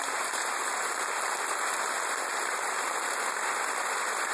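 Large seated audience applauding, a dense, steady clatter of many hands clapping.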